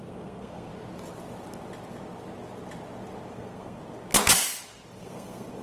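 Brad nailer firing a brad into a wooden end piece: one sharp shot about four seconds in.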